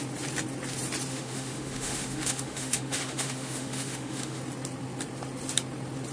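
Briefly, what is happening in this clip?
Sheets of wrapping paper rustling and crinkling in irregular bursts as they are handled and folded around a bouquet.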